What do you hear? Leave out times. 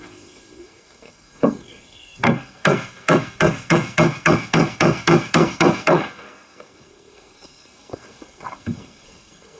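Hammer driving nails through wooden roof planks into a wooden pigeon house.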